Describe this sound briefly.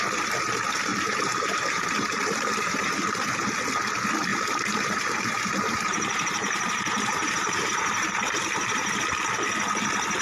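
Steady stream of water pouring from a pipe spout and splashing onto the ground.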